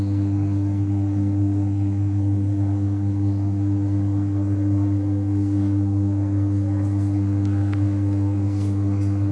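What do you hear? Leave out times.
A steady low hum, even in level.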